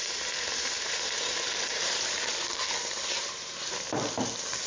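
Canned mushrooms and onions sizzling as they fry in a pot and are stirred with a spoon: a steady hiss, with two quick knocks just after four seconds in.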